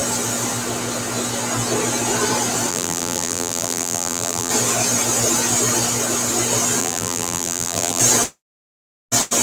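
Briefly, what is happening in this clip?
Airbrush hissing as it sprays, the hiss swelling at moments, over a steady low hum.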